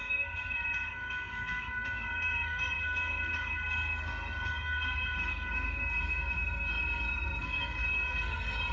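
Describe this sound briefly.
Railroad grade-crossing bell ringing with a steady, rapid strike rhythm, over the low rumble of an approaching Union Pacific freight train that grows louder as it nears the crossing.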